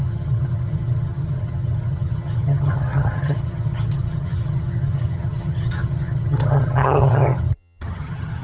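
A French bulldog puppy barks twice over a steady low hum: a short bark about three seconds in and a louder one about seven seconds in.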